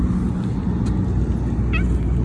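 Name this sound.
vehicle engine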